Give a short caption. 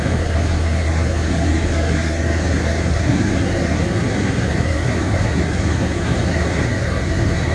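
Single-engine light aircraft's piston engine and propeller running steadily in flight, heard inside the cockpit: a constant low hum with a faint high whine above it.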